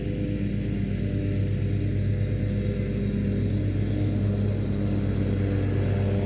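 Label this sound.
lawn mower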